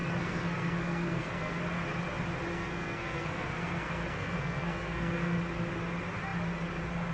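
Inside a Toronto Rocket subway car on TTC Line 1 as it runs: the steady rumble and rush of the train with a constant low hum.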